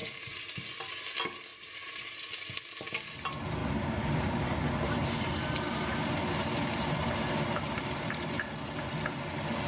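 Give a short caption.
Ginger, onion, tomato and green chili sautéing in olive oil in a stainless steel pot, sizzling.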